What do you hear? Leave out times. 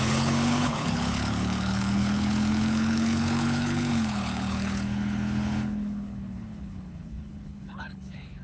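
Gen V L83 5.3-litre V8 in a 1972 Mazda RX-2, heard from inside the cabin, pulling hard down a drag strip at full throttle.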